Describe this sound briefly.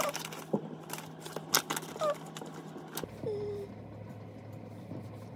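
Plastic packet of cocktail sausages crinkling and rustling as the sausages are shaken out onto a plastic cutting board, with many light knocks and a few brief faint squeaks.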